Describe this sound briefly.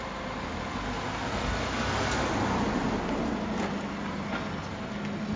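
A rotary-drum garbage truck's packing mechanism running, with a steady whine over the engine held at raised revs.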